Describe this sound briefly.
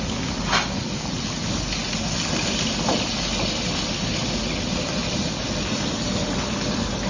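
Steady hiss and sizzle of a gas burner and food cooking in a wok, with a few sharp clinks scattered through.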